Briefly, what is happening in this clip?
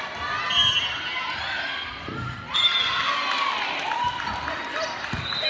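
Indoor volleyball game sounds in a large echoing gym: players' voices and calls, with dull thumps of the volleyball being bounced and played.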